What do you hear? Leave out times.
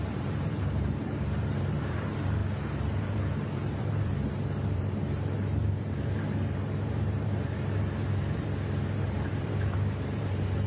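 Machinery running steadily during barge unloading: a deep engine hum under a loud, even rushing noise.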